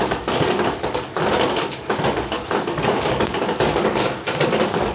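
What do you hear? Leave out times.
Steady rain with a dense, irregular pattering of drops tapping on hard surfaces.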